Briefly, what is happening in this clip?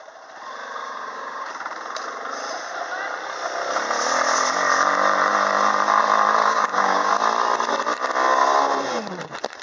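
Yamaha Serow 250's single-cylinder four-stroke engine pulling under throttle on a dirt trail.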